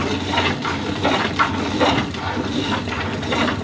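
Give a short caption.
Cow being milked by hand.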